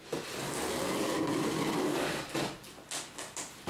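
Scissors slitting the packing tape along the top seam of a cardboard box: a steady slicing for about two seconds, then several short sharp cuts.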